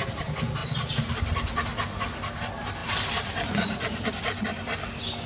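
A dog panting quickly and quietly, a few breaths a second, with one louder breath about three seconds in.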